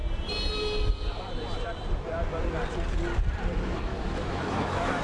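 A man talking in the street over steady road traffic, with vehicle engines running behind him.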